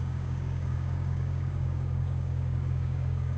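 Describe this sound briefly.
A 2002 Pontiac Trans Am's 5.7-litre LS V8 idling steadily through a MagnaFlow exhaust, low-pitched and unchanging.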